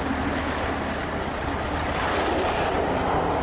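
Steady rush of wind and water over a boat motor's low hum, growing a little louder about one and a half seconds in.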